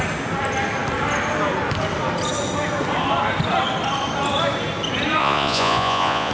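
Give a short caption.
Live gym sound of a basketball game: a basketball bouncing on a hardwood court among players' and spectators' shouts, echoing in a large hall.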